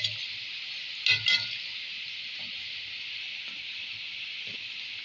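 Balushahi dough rounds deep-frying in hot ghee in a metal kadai: a steady sizzle. A metal slotted skimmer clinks sharply against the pan three times in the first second and a half as the pieces are turned.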